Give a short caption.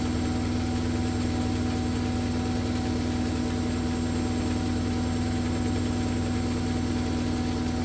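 Hoover Nextra top-loading washing machine in a high-speed spin: a steady motor whine over a low drum hum, its pitch holding constant throughout.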